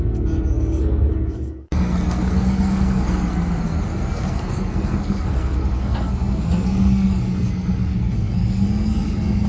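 Low, steady rumble of a car engine running, heard from inside the car's cabin, with a faint hum that rises and falls slightly in pitch. The sound breaks off abruptly about one and a half seconds in, then picks up again.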